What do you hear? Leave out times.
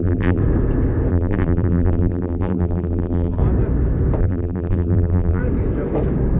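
Steady low rumble of a boat's engine running, mixed with wind and water noise, with a few light clicks and knocks.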